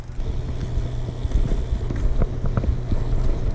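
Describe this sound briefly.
BMX bike being ridden over cracked asphalt: tyres rolling with a steady low rumble and the bike rattling and clicking continuously over the bumps.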